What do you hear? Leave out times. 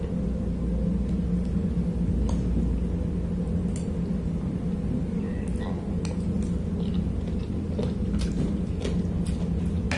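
Metal spoon and fork clinking and scraping on a plate at irregular intervals as food is scooped up, over a steady low hum.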